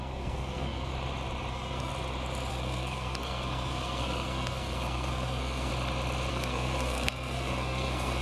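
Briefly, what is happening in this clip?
John Deere 4440 tractor's six-cylinder diesel engine running steadily as it pulls a large chaser bin across stubble.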